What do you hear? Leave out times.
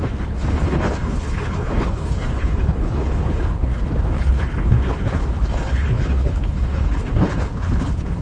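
Wind buffeting the microphone over a steady low rumble of boat and water noise at the waterfront.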